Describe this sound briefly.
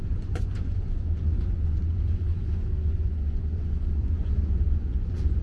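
Loud, steady low rumble inside the cabin of a Boeing 747-8 as it lands and rolls out on the runway.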